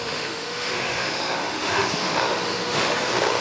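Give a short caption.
Align T-Rex 700N nitro RC helicopter in aerobatic flight: its two-stroke glow engine and rotor running steadily.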